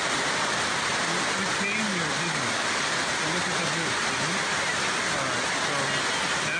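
Steady rush of white water tumbling over rocks, with faint voices talking under it and a word spoken near the end.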